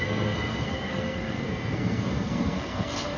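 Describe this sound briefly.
Southern Class 377 Electrostar electric train pulling away from the station: a whine from its motors slowly rises in pitch as it gathers speed, over the low rumble of its wheels on the rails.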